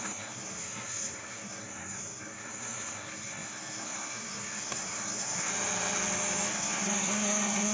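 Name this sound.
drone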